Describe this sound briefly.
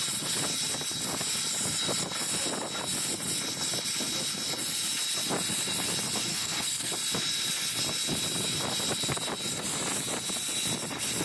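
Inside the cab of S.P.& S. 700, a 4-8-4 steam locomotive under way: a loud, steady rush of steam exhaust, running gear and wind, with a thin steady high whine.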